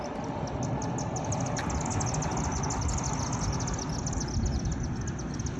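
Outdoor evening ambience: a steady low rumble with a high, fast trill of ticks, about ten a second, running through most of it.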